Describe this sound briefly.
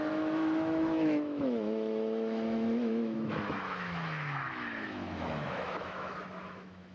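Rally car engines driven hard past the roadside in separate passes. They rev up and down through gear changes, and one holds a climbing note before dropping in pitch as it goes by. Tyre noise runs under the engines.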